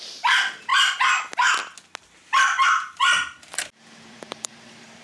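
A dog barking, about six sharp barks in two quick runs of three. The barking cuts off abruptly about three and a half seconds in.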